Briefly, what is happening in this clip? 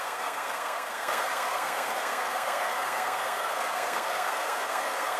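Steady in-flight jet engine and rushing-air noise with a faint steady hum.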